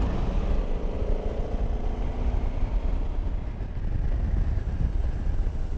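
KTM 990 SMT's V-twin engine running steadily under way, heard from on the bike, with heavy wind rumble on the microphone.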